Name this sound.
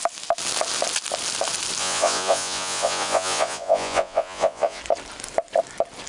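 mortar and pestle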